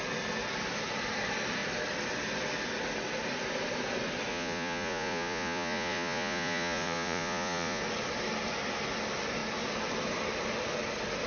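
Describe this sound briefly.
Robot vacuum cleaner running.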